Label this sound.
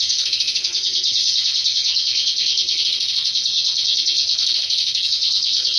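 prinia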